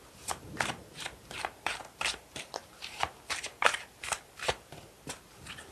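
A deck of tarot cards being shuffled by hand: faint, irregular soft clicks and flicks of card against card, several a second.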